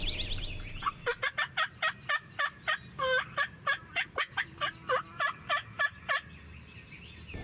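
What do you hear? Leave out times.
Wild turkey gobblers gobbling several times, each gobble a short rattling burst.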